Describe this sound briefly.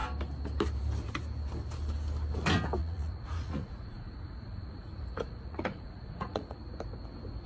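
Scattered clicks and knocks of car parts being handled at the front end of a car, as a grille and bumper go back on.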